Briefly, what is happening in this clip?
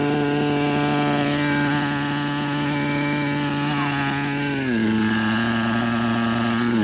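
Losi nitro buggy's small glow-fuel engine.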